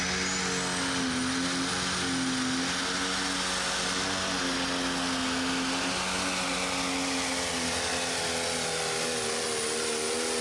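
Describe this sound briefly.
Pro stock pulling tractor's turbocharged diesel engine running steadily at low revs.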